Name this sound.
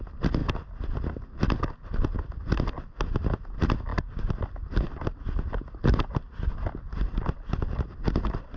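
footsteps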